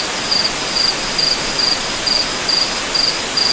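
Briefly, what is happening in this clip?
Steady, even rush of a waterfall's falling water.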